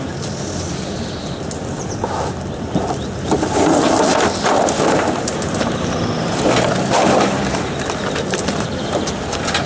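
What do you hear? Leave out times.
Background voices of people talking.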